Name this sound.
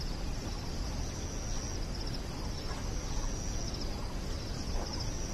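insects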